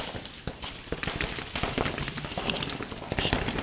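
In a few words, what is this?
paintball marker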